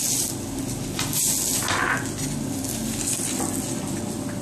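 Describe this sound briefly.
Steel spatula scraping and clinking against a flat iron tawa and a plate as a cooked paratha is lifted off the griddle and set down.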